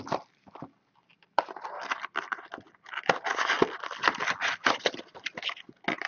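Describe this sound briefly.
Foil wrappers of baseball card packs crinkling and tearing as the packs are ripped open, mixed with cardboard box flaps being handled. The crackling runs in dense spells.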